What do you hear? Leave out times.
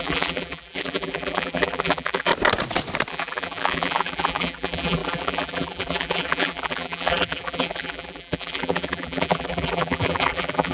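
Flexible heater ducting being worked onto a diesel air heater's hot-air outlet by hand: irregular rustling and scraping of the hose, with light knocks against the wooden box.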